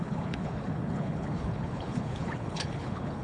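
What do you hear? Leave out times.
Steady low rumble of wind on the microphone.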